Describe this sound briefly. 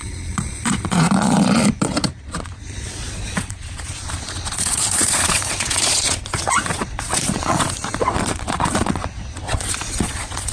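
Plastic shrink-wrap being torn and peeled off a CD jewel case.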